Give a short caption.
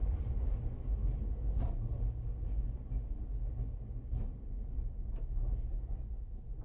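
Hakodate City Transportation Bureau 8000-series streetcar running, heard from inside the car: a steady low rumble of wheels on rail, with occasional sharp clacks, likely over rail joints.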